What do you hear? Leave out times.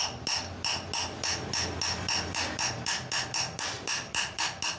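Hammer striking a steel rod set through a motorcycle's front wheel hub to drive out the worn wheel bearing. One blow comes first.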